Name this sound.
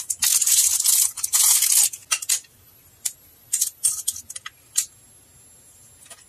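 plastic bag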